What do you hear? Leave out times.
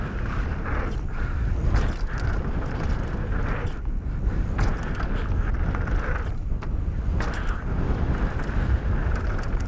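Downhill mountain bike descending a dirt trail at speed: wind buffeting the microphone, tyres rolling on dirt, and the bike rattling and clicking over bumps.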